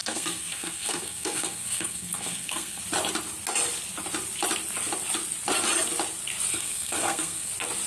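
Metal spatula stirring and scraping in a kadai of greens frying in oil with a tempering of dals, garlic and dried red chillies. Irregular scrapes and clinks, several a second, run over a steady sizzle.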